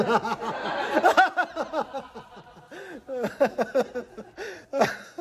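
A man laughing: a long run of hearty laughs at the start, then shorter bursts of chuckling.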